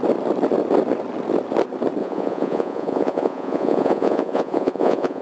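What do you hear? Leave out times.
Harley-Davidson Sportster 1200 Custom riding at road speed. Wind rush and buffeting on the microphone, uneven and gusty, over the steady drone of the V-twin engine.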